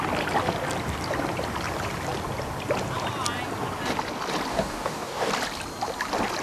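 Kayak paddling: the paddle blades dip in with small, irregular splashes and drips of water.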